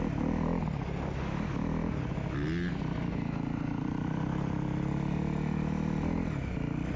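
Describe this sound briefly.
Honda CRF250R dirt bike's single-cylinder four-stroke engine running steadily as it rides, its pitch shifting a little with the throttle.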